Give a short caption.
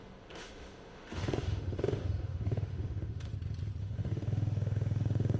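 A small scooter engine pulling away and riding along, heard through an action camera's microphone. A few light clicks come first.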